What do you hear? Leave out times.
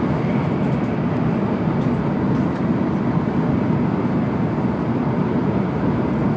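Steady running noise inside an N700 series Shinkansen cabin at speed.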